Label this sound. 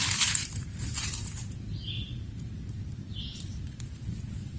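leaf litter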